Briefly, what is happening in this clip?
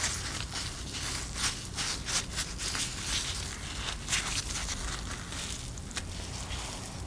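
Close, irregular crisp crackling and tearing of flatbread being handled, many short sharp crackles following one another throughout.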